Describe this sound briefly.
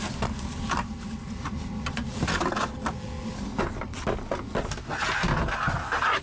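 Plastic traction boards being handled and shoved into icy snow against a van's stuck tire: a run of knocks and clicks.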